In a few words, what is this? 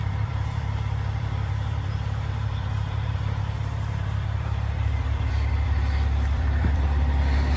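footsteps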